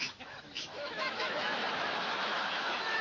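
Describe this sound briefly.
Sitcom audience laughing.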